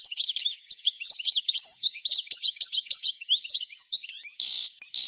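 Songbirds chirping and twittering in a busy chorus of rapid, overlapping high calls, opening with a fast trill, with two short hissy bursts near the end.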